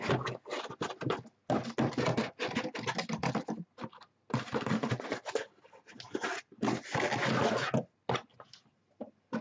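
Cardboard case of trading-card boxes being handled and opened: cardboard scraping and rustling against the boxes inside in a run of short scratchy bursts, thinning to a few light knocks near the end.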